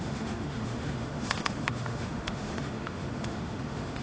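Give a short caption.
Steady outdoor background noise beside an empty railway line.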